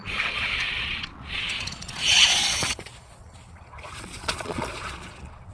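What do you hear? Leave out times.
Water splashing in several short bursts.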